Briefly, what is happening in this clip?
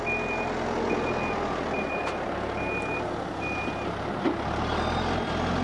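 Hidromek HMK 102S backhoe loader's diesel engine running, its pitch rising and falling as it works, while its reversing alarm beeps steadily in three separate runs.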